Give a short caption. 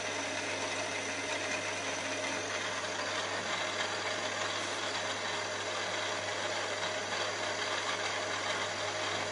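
Milling machine spindle running steadily with a small drill bit cutting cylinder-head bolt holes in a solid aluminium block: a constant motor hum with steady tones over a cutting noise.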